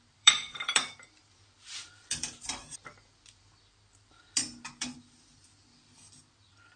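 Stainless steel slotted skimmer clinking against a ceramic plate as freshly boiled almonds are tipped off it onto the plate. The sharp clinks come in three groups about two seconds apart.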